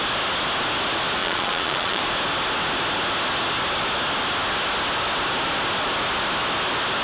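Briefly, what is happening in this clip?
Rocket motor firing on a thrust stand: a loud, steady rushing hiss that holds unbroken throughout.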